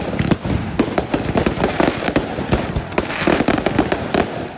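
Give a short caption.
Fireworks display.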